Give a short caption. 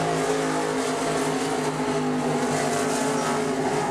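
A pack of dirt-track modified race cars' V8 engines running at racing speed, several engine notes overlapping and rising and falling as the cars go around.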